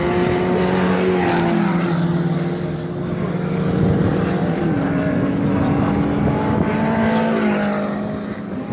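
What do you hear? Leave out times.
Racing car engines revving hard on a dirt track. One engine climbs steadily in pitch.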